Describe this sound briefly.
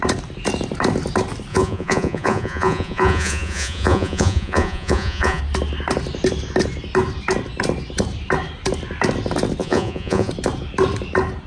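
Garlic being pounded in a kunda, a Punjabi mortar, with a pestle.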